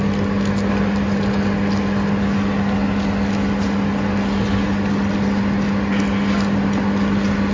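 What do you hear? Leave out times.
Steady low hum, with a few faint scattered ticks.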